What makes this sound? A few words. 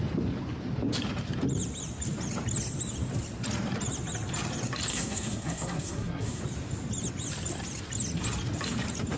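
axe and rats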